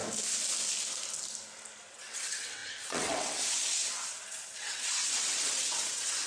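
Liquid gushing and splashing in three surges, each lasting a second or two; the first two follow a sharp knock.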